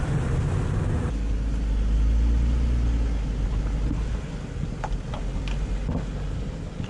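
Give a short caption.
Jeep Wrangler engines running at low speed as they crawl a rocky off-road trail, with a steady low rumble and a few sharp knocks.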